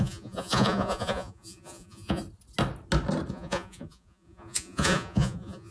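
Sewing things handled on a plastic cutting mat: a reel of cotton thread and a pair of scissors picked up and set down, and the scissors snipping a length of thread. A series of sharp clicks and taps, the loudest just under a second in and again about five seconds in.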